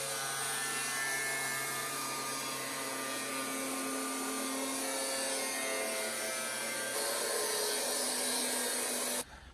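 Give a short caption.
Handheld angle grinder with a cutting disc running steadily as it trims the edge of a steel vehicle body panel.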